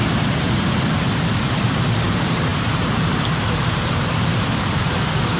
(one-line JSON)
{"title": "Ulička III, Rakvice, Česko - moravian village", "date": "2020-04-15 19:35:00", "latitude": "48.85", "longitude": "16.82", "altitude": "161", "timezone": "Europe/Prague"}